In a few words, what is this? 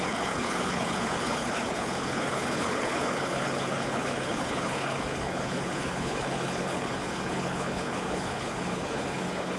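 aircraft engine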